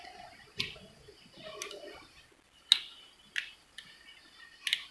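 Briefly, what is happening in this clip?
Small white plastic door/window magnet sensor casing being pried at and handled during a battery change.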